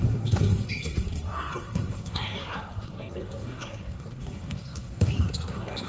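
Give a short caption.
Dodgeballs smacking off players and the floor of an indoor gym, about five loud hits spread through, with players shouting and calling out between them.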